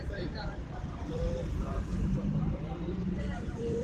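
Street traffic rumble with indistinct men's voices talking.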